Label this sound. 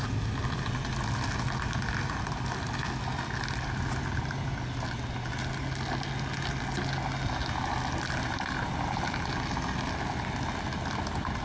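truck engine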